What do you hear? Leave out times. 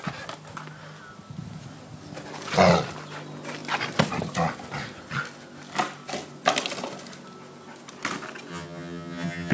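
A Samoyed making noises as it plays with a ball, in short separate sounds with gaps between, mixed with scattered knocks and rustles.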